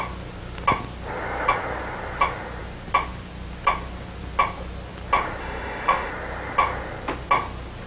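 Operating-room heart monitor (cardioscope) clicking in time with the patient's heartbeat, a short sharp click about every three quarters of a second. A faint soft hiss swells and fades twice behind it.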